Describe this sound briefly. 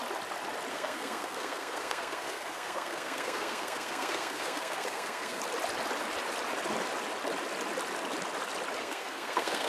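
Steady rushing of a flowing river, a continuous even wash of water noise.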